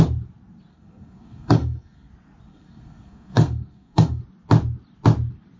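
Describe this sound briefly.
Mallet tapping a Pennsylvania bluestone flag down into its mortar bed to bring it level. About thirteen sharp knocks in uneven groups: four quick ones, a few spaced ones, a run of five.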